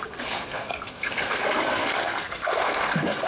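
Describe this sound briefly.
Water splashing as a person wades and digs by hand in a shallow mangrove creek for mangrove clams.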